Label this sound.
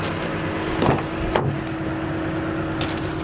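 car engine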